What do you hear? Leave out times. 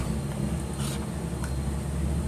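A spoon mixing chicken pieces through a thick yogurt marinade in a bowl: soft wet stirring with a few light clicks of the spoon against the bowl.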